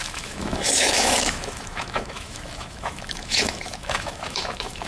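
A person slurping and chewing jjajangmyeon (black-bean sauce noodles): one loud slurp about a second in, then quieter, scattered chewing sounds.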